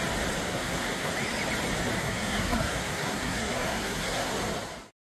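Beach ambience: steady surf wash and wind rumbling on the microphone, with faint distant voices of beachgoers, fading out quickly near the end.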